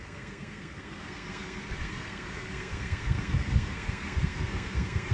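Homemade 12-volt table fan running after being switched on, blowing a steady rush of air, with low gusts of wind buffeting the microphone from its airflow.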